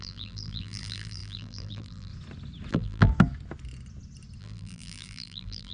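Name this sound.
bird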